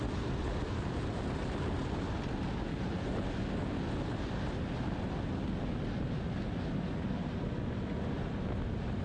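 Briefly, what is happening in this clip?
Snowmobile engine running steadily while riding, with wind rushing over the microphone.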